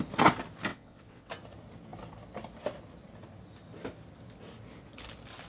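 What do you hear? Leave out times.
Plastic wrapping and Bowman Draft jumbo card-pack wrappers crinkling and tearing as a box is unwrapped and packs are ripped open.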